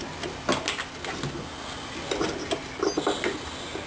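Small metal screws and fittings being handled and fitted by hand to a fuel pressure regulator adapter: irregular light clicks and taps, a few about half a second in and a denser run of them between about two and three and a half seconds in.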